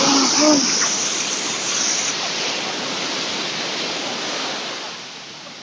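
Ocean surf: a wave breaks and washes up a sand beach with a loud, broad hiss that slowly dies away over about five seconds.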